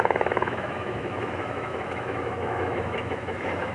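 A steady low engine hum, with a rapid buzzing pulse in the first second or so.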